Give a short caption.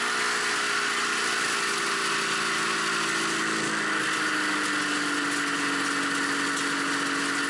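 Snowmobile engine running loud, its pitch swinging up and down several times as the throttle is worked.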